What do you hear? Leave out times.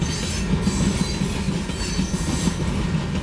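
Freight train cars rolling steadily past a grade crossing: a loud, continuous low rumble with rapid clicking of the wheels over the rail joints.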